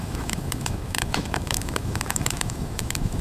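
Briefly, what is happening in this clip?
Open wood campfire crackling.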